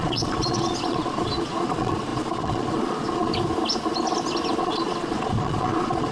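Male stonechat singing: three short bursts of quick, high notes, one near the start, one around the middle and one near the end. A steady faint low hum runs underneath.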